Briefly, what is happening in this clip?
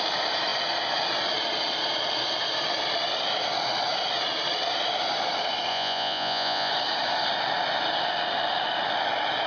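Brass petrol blowlamp burning with a steady hiss, its flame aimed at a brake drum's hub to heat the seized drum free.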